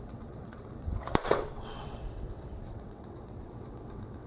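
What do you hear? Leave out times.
Handling noise.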